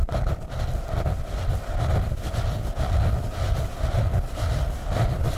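Long fingernails scratching the cover of a hardcover notebook in continuous, uneven strokes, with a heavy low rumble.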